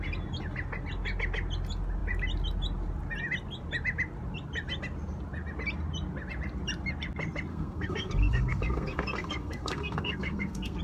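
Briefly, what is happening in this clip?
Young ducks peeping over and over in short, high calls as they feed.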